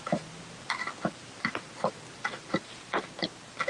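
Push pin stabbing through a paper pattern into a stretched canvas: faint, uneven clicks, about three a second, as the design is pierced into pre-holes for back stitching.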